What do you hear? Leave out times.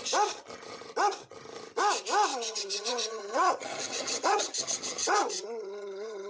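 A dog barking over and over at the person in front of it.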